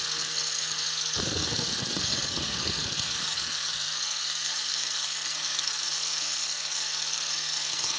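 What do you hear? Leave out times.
Angle grinder running at speed, fitted with a homemade adapter and drill chuck holding a small cylindrical grinding stone: a steady high-pitched whine.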